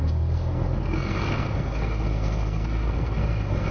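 Scania OmniCity double-decker bus's diesel engine running as the bus moves, heard from inside the passenger saloon as a loud, steady low drone mixed with road and body noise.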